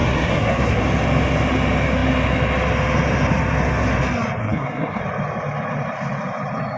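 Shantui SD16 crawler bulldozer's diesel engine running steadily under load as it works through brush. About four seconds in, the sound changes abruptly to a thinner, quieter noise with the deep rumble gone.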